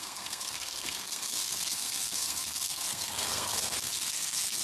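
Water from a garden hose spraying onto a foal's wet coat: a steady hiss and patter of spray that grows louder about one and a half seconds in.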